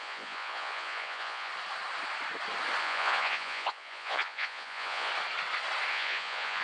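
Skis sliding and carving down a packed, tracked-up snow slope: a steady hiss of the ski bases and edges on snow that grows louder about halfway through, with a couple of sharp scrapes near the middle.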